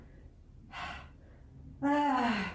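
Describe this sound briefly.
A woman breathing hard with effort during a squat-and-curl set.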